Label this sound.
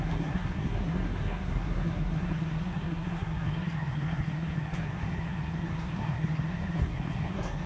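diesel engine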